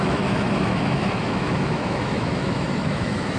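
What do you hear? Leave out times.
Steady city traffic noise rising from the streets below.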